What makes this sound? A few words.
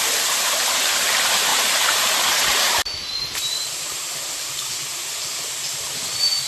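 stream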